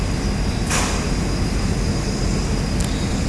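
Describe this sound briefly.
Steady low background rumble of outdoor ambience.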